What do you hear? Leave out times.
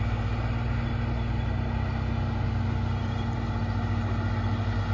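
Heavy diesel engine of earthmoving machinery running steadily with a deep, even hum.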